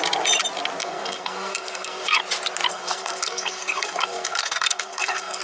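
Sped-up sounds of a Tata Indica Vista's plastic door trim being taken apart with a screwdriver: a quick scatter of small clicks, taps and scrapes over a faint steady hum.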